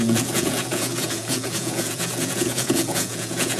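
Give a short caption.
Stiff plastic scrub-brush bristles scrubbing a wet, soapy motherboard around its CPU socket in rapid back-and-forth strokes.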